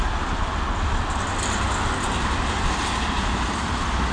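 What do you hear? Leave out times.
Freight train of tank cars rolling past.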